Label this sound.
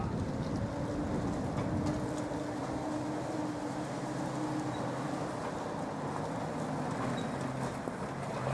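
SUV engine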